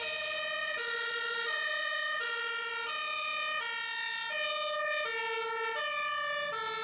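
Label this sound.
siren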